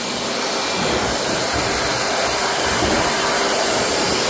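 Pet grooming dryer blowing air steadily through its hose, a continuous loud rushing, with a low bump near the end.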